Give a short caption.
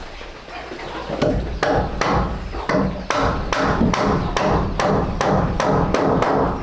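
Hammer driving nails into a wooden door-frame post and trim.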